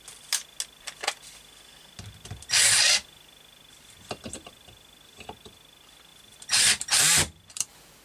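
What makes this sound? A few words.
cordless drill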